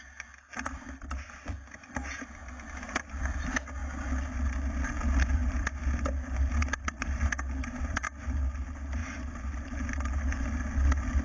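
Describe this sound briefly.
Wind buffeting and tyre rumble on a bike-mounted camera riding fast over a bumpy dirt trail, with frequent rattles and knocks from the bumps.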